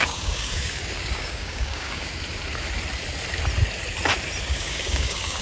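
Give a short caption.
Water splashing steadily from a stone garden fountain, heard as an even hiss.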